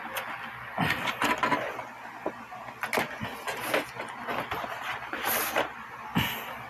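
A paper mailer envelope being opened and handled: irregular rustling, crinkling and soft scrapes and taps as a thick paperback book is slid out.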